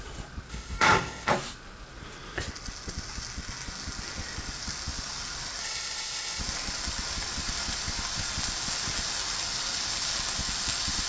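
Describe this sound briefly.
Beef burger patty sizzling in a thin carbon-steel non-stick frying pan with no added oil.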